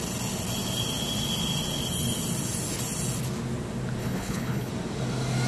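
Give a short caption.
Laser marking machine engraving a powder-coated airsoft pistol body.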